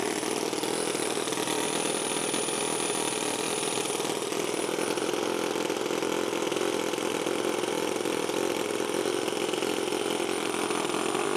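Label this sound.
model engine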